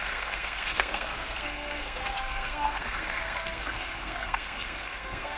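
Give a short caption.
Freshly chopped red onion sizzling in hot oil in a pan with mustard seeds, urad dal and curry leaves: a steady faint hiss with a few sharp pops.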